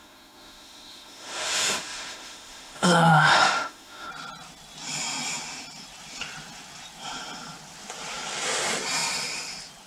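A man breathing out audibly a few times, soft sigh-like exhalations, with one short spoken word about three seconds in; quiet between them.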